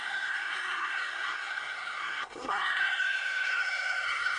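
A woman's long, high-pitched scream held at one steady pitch. It breaks off about halfway, then comes back with a quick upward swoop into a second held scream.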